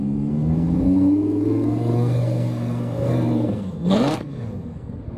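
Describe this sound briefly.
Audi R8 accelerating hard away, its engine revving up with the pitch climbing.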